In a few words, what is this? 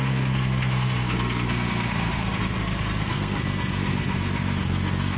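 car exhaust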